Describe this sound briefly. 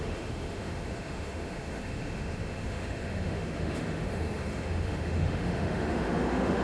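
Street traffic.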